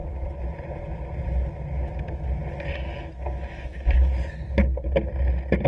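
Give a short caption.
Riding a fat bike over snow: a steady loud rumble of wind buffeting and tyre noise on the bike-mounted camera's microphone, with scattered clicks and crunches from the tyres and bike.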